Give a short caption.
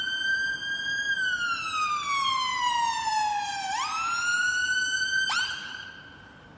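Scottish Ambulance Service emergency vehicle siren on wail, each cycle rising quickly, holding.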